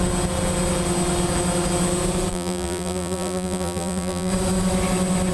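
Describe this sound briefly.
DJI Phantom quadcopter's electric motors and propellers whining steadily in flight, recorded close up by the camera on the drone. The pitch drifts slightly up and down now and then.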